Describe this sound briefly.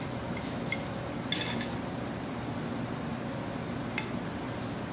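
Short sharp clicks and knocks of utensils against a plate as fried crawfish is added, in small clusters, over a steady background hum.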